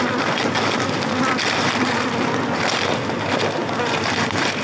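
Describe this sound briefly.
Insects buzzing in the forest.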